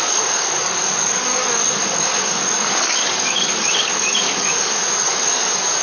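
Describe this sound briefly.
Honeybees of a large, opened wall colony buzzing steadily, under a constant high-pitched whine.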